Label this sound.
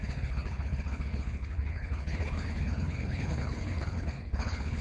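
motorcycle engine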